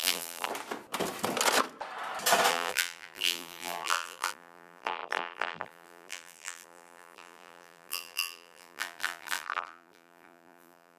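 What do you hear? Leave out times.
Kitchen food-prep sounds: utensils scraping and clinking against a ceramic bowl and plate, with many short knocks.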